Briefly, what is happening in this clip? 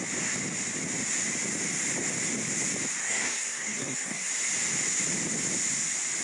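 Heavy surf breaking against a rocky sea cliff, mixed with strong wind rumbling on the microphone.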